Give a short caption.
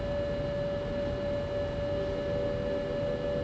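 A steady droning tone with fainter held tones coming and going beneath it, over a constant hiss: a sustained ambient drone.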